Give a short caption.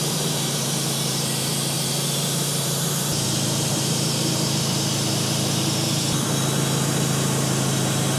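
Sawmill running a cut through a large knotty pine log.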